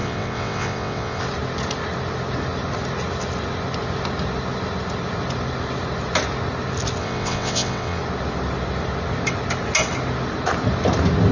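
A pickup truck's engine idling steadily, with a few sharp metallic clicks and jingles from the tow hitch as the trailer is coupled up, louder handling clatter near the end.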